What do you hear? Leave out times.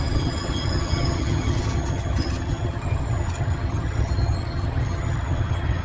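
Train passenger cars rolling past on the track: a steady low rumble of wheels on rail.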